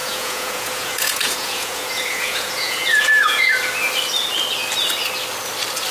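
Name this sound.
rooster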